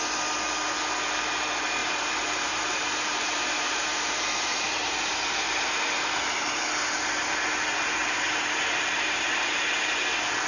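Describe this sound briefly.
Handheld hair dryer running steadily: a constant rush of air with a steady hum beneath it. The tone of the air shifts now and then as the dryer is moved and angled over the wet canvas.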